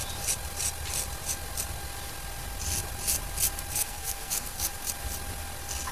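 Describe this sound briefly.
Straight razor shaving hair off a wet scalp.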